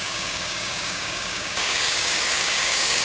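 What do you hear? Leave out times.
Goat meat sizzling as it fries in oil in a metal pot, the browning (bhuna) stage with garlic, ginger and bay leaves.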